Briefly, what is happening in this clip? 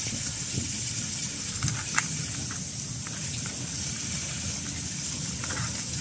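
Several cats chewing and crunching pieces of fish, with scattered small crunchy clicks over a steady high hiss.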